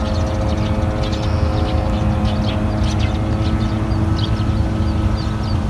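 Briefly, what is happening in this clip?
Outdoor waterside ambience: small birds chirping repeatedly.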